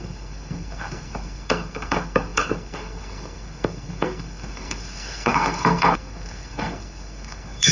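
Light clicks, taps and scrapes of hands handling a hard 3D-printed plastic case on a desk, with a denser cluster of knocks and rustling a little past halfway. Near the end a lighter is struck with one sharp click.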